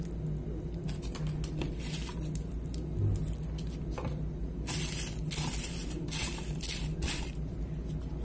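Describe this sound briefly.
Dry rustling and crinkling as garlic cloves and their papery skins are handled in a small wooden crate beside paper and plastic bags.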